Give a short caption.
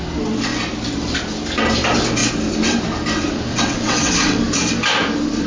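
Irregular clinks and knocks as a long straight edge and hand tools are handled and pressed against a plastered wall during marking out.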